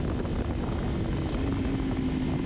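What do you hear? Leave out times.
Four-cylinder 1000 cc superbike engine under way, its pitch repeatedly rising as it accelerates and falling as the throttle is closed.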